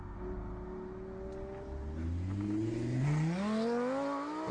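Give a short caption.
Supercars accelerating hard away one after another.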